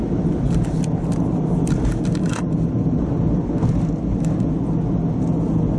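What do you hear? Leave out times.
Steady low rumble of a car at highway speed heard from inside the cabin: tyre and engine noise.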